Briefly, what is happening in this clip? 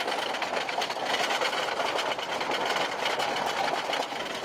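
Apocalypse wooden roller coaster's chain lift hauling the train up the lift hill: a fast, even clatter of chain and ratchet clicks.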